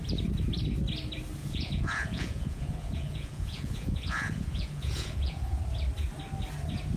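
Small birds chirping outdoors: a quick run of short, high chirps, about four a second, with a few louder calls mixed in, over a steady low rumble.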